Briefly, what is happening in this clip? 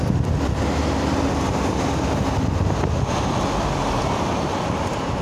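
Steady low rumble of road vehicles and traffic.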